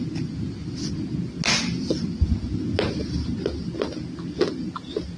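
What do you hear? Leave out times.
Sharp crunches of fired clay pot pieces being bitten and chewed.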